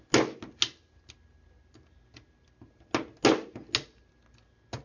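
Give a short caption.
Punch-down tool snapping Cat5e wires into the insulation-displacement slots of a keystone RJ45 jack: a run of sharp clicks, several coming in quick pairs and threes with pauses between.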